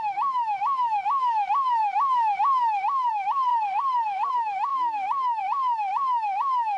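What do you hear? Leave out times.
Indian police siren sounding continuously in fast rising-and-falling sweeps.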